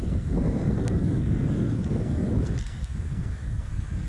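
Wind buffeting the microphone outdoors: a loud, uneven low rumble with a faint click about a second in.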